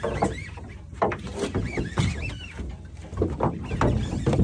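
Small fishing boat underway: a steady low rumble with irregular sharp knocks and clacks from the hull and fishing gear, and a few short arching calls.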